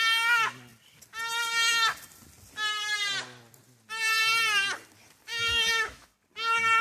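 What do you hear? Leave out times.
A duiker bleating in distress while wild dogs pull it down and tear at it.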